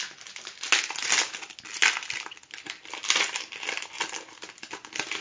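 Panini Euro 2016 foil card packet being torn open and crinkled by hand: irregular crackling foil rustles in several louder bursts.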